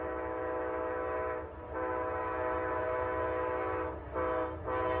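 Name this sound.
train horn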